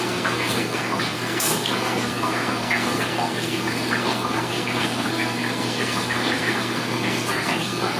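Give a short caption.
Ragdoll kittens scampering on a tile floor: scattered light clicks and taps of paws and claws and the odd rattle of a wire pen.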